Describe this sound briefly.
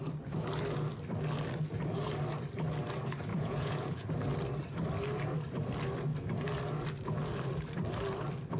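Electrolux LBU15 top-loading washing machine agitating a soapy load.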